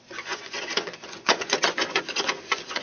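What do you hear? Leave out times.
A thin floorboard piece scraping and clicking against a model airplane's fuselage frame as it is turned sideways and worked down into the cockpit. Irregular clicks and short rubbing scrapes come throughout.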